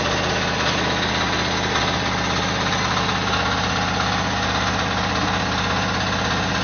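An engine running steadily, a low, even drone that does not change.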